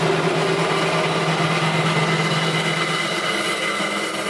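A machine running steadily in a metal shop: an even hum with a few constant tones over a hiss, holding the same pace throughout.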